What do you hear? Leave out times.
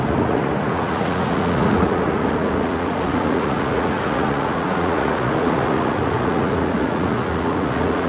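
Prop agitator motor of a stainless steel jacketed mixing kettle running, a steady hum with a constant hiss.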